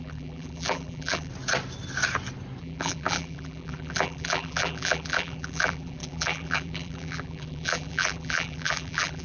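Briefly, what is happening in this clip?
Chef's knife chopping shallots on a plastic cutting board.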